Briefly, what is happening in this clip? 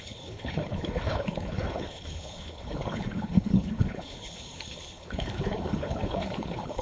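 Underwater water noise picked up by a submerged camera.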